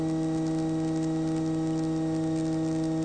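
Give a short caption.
Light training aircraft's piston engine and propeller at full power in a go-around climb, heard as a steady, muffled hum with several pitched tones, as picked up through the cockpit headset intercom.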